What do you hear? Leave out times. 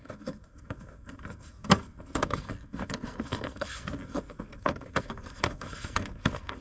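The plastic body panels and small fasteners of an ODES 650 Pathcross ATV being handled and unclipped during a teardown: many short clicks, knocks and rattles of hard plastic and loose metal parts.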